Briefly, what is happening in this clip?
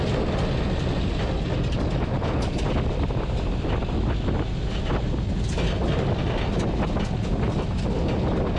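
Car engine running as the car is driven slowly, a steady low rumble with scattered light ticks.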